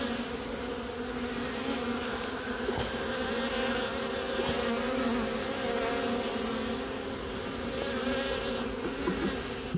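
Honeybees of a Buckfast colony humming steadily in the opened hive, a continuous drone from the many bees on the frames. A few light knocks sound near the end.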